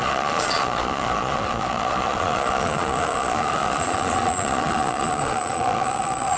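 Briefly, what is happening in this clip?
Zürich tram running along the street, heard through an open window: steady rolling and motor noise with a humming tone.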